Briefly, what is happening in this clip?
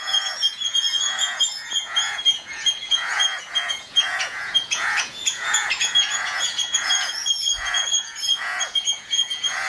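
Indian palm squirrel (three-striped palm squirrel) giving its alarm call.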